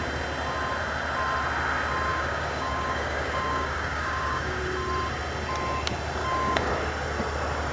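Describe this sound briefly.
Steady drone of John Deere combines running in the field.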